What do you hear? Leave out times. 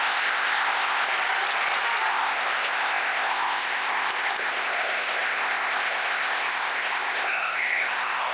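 Football crowd in a stadium applauding steadily.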